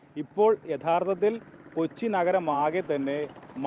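A man talking in Malayalam into a handheld microphone, after a short pause at the start.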